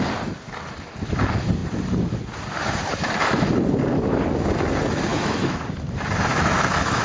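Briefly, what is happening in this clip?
Wind buffeting the microphone while skiing downhill, a gusty low rumble, with the hiss of skis sliding over the snow swelling in several turns.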